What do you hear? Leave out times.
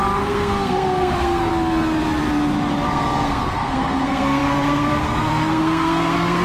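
Dwarf race car engine running hard on track.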